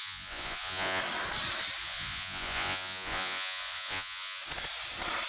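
Steam locomotive hissing steadily as it vents steam, swelling briefly louder about half a second in.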